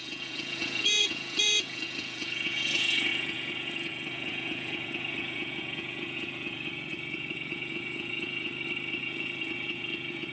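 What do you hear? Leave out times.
1976 WSK 125's single-cylinder two-stroke engine running at idle.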